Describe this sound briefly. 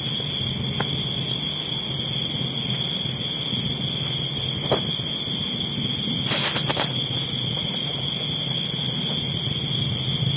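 Steady night chorus of insects, several high tones held without a break, over a low steady hum, with a few faint clicks.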